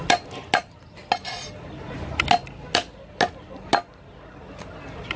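Meat cleaver chopping lemongrass on a wooden chopping board: seven sharp knocks at uneven spacing, the third fainter.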